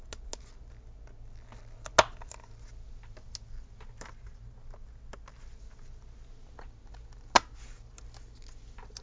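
Small irregular clicks and scrapes of metal tweezers picking at the rubber stoppers and plastic covers on a laptop's bottom case, with two sharper clicks, one about a quarter of the way in and one near three quarters. A steady low hum runs underneath.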